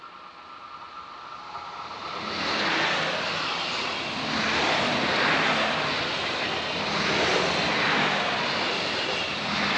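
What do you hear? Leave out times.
Regional passenger train approaching and passing close by at a level crossing.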